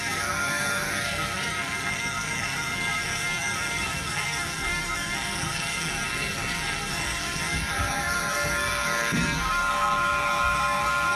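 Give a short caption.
TRU Barber cordless hair clipper running steadily as its blade cuts short hair on the side and back of the head, a buzzing motor hum that shifts slightly in pitch a few times as it is worked. A few soft knocks come through.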